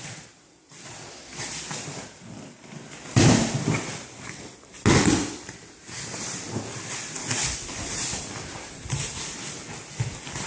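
Two heavy thumps of a body taken down onto foam martial-arts mats, about a second and a half apart, during a jujitsu takedown into an arm lock pin. Around them come the rustle of heavy cotton gi fabric and bodies and bare feet shuffling on the mats.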